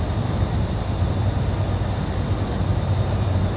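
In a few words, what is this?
insect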